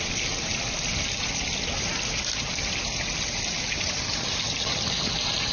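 Steady trickle of running water from a park pond, with a low rumble beneath it, picked up by a phone's microphone.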